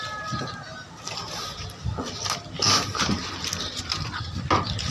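Mango tree leaves and twigs rustling as branches are handled and pulled down by hand, with a few sharp clicks and snaps from about two seconds in.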